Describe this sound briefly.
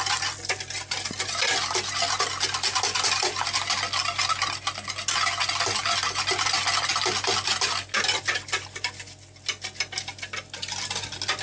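Wire whisk beating cold milk, cocoa, sugar and cornstarch in a stainless steel saucepan, rapid scraping and clinking against the pan.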